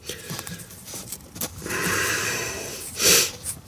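Nylon cable tie being pulled tight through its ratchet, giving a buzzy zipping sound lasting about a second midway, after a few small clicks of handling, with a short louder burst of noise near the end.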